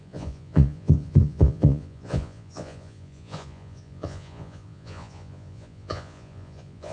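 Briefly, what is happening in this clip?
Spatula stirring and scraping a dry glutinous rice flour mix in a stainless steel bowl, with scattered clicks.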